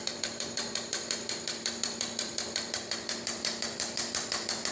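Surgical mallet tapping a push-in suture anchor's inserter to drive the anchor into a pilot hole in the bone: quick, even taps, about six a second.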